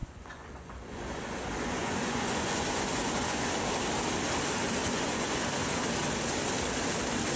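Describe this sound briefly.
WashTec gantry car wash running another wash pass over a car: an even rush of water spray and rotating brushes.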